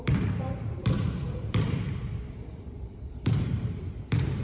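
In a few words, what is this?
basketball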